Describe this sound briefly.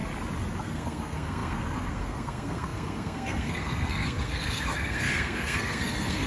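Busy city street ambience: steady traffic noise from passing cars with the voices of people walking nearby.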